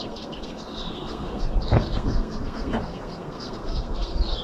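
Birds chirping: a steady run of short, high, downward-slurred notes, with two faint clicks about one and a half and two and a half seconds in.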